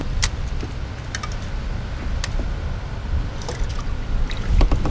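Kayak on the water: a steady low rumble with a few sharp clicks spread through, and light splashing as a released fish swims off beside the hull.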